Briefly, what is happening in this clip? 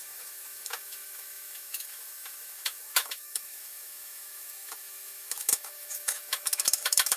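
Hand tools at work: scattered taps and clicks.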